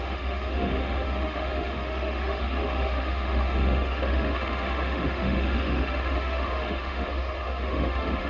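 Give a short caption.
AgustaWestland Merlin (EH101) three-turbine helicopter running steadily, a continuous turbine whine over a heavy low rotor rumble.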